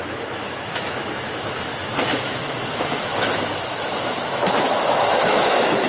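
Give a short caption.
Hayato no Kaze diesel railcar train passing close by.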